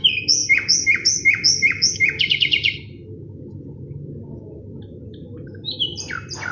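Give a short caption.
A small songbird singing.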